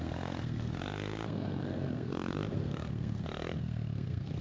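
Small pit bike engines running and revving as the bikes pull away, the pitch rising and falling with the throttle.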